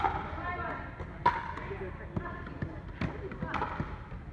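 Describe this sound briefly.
Pickleball paddles hitting the plastic ball, with ball bounces on the wooden court floor: a series of sharp, irregular pops that echo in a large hall, over indistinct background voices.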